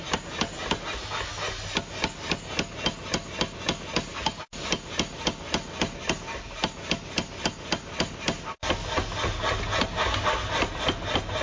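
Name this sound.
power hammer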